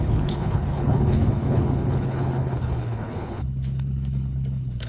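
Turbocharged Ford Barra straight-six with a 4-inch ANTZ exhaust, heard from inside the cabin cruising in third gear at 100 km/h with the VAREX muffler valve open: a loud, steady engine and exhaust note. About three and a half seconds in it drops suddenly to a much quieter, smoother low hum as the VAREX valve is closed.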